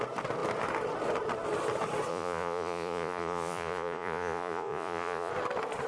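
Skateboard trucks grinding along a concrete ledge and the wheels rolling on concrete, with clatters of the board throughout.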